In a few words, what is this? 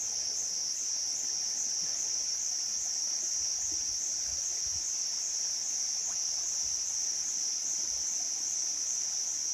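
insects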